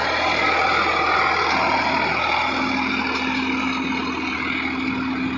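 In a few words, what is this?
tractor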